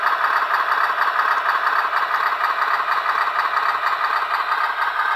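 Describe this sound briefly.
Simulated truck engine sound from an Arduino ESP32 RC engine sound controller, played through the model truck's small loudspeaker and running steadily.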